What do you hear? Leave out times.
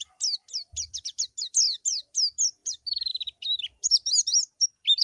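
A white-eye (pleci) singing a fast, jumbled stream of high chirps and trills almost without pause.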